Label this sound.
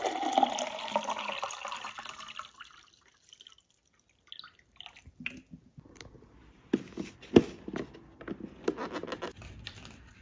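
pouring water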